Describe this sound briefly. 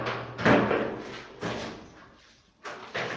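HDF-board kitchen cabinet doors being opened and shut: a string of sharp wooden knocks and bangs.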